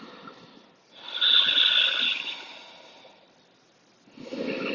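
A woman's slow, deep belly breathing: two long, airy breaths, the stronger one about a second in and another near the end.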